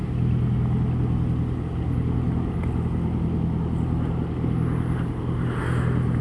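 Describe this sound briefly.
A motor cruiser's engine running with a steady low drone as the boat approaches along the river.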